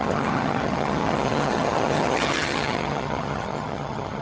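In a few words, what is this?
traffic noise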